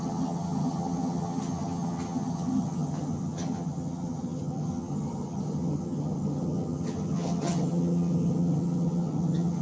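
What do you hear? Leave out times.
Caterpillar hydraulic excavator's diesel engine running steadily as the machine digs and swings, with a few faint clicks and knocks from the working machine.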